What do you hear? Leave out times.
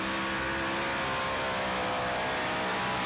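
Multi-engine modified pulling tractor launching down the track.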